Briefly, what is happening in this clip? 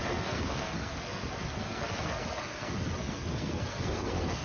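Muddy water rushing and churning through a breach in a beaver dam as the dammed channel drains.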